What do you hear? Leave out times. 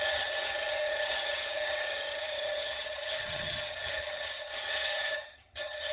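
Abrasive cut-off wheel on a Baldor 1700 RPM buffer motor grinding the profile of a steel knife blank. A steady whine and grinding hiss runs through.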